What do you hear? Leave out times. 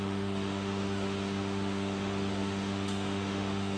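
HOMAG CENTATEQ N-500 CNC machining centre running with a steady hum of several held tones.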